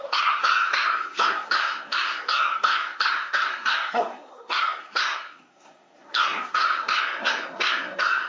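Small Bichon-poodle and Maltese-poodle mix dogs barking rapidly and non-stop, about three barks a second, with one short pause a little past halfway.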